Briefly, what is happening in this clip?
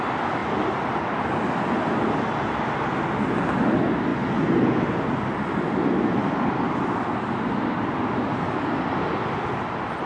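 Boeing 777-300ER's two GE90 turbofans running at taxi power.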